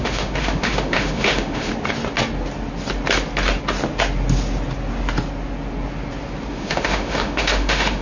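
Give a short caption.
A deck of tarot cards being shuffled and dealt by hand: quick runs of light card clicks and slaps, broken by short pauses, over a faint low hum.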